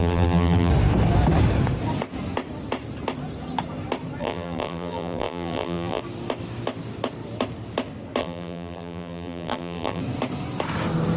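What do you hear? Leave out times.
Steady noise.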